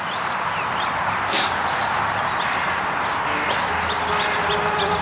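Outdoor ambience: a steady hiss with faint, short, high bird chirps scattered through it.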